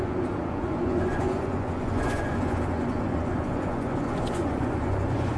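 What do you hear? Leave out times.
Kyoto City Bus diesel engine and road noise heard from inside the cabin.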